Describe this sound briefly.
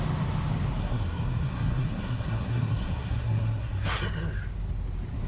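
Engine and road noise of a moving vehicle heard from on board.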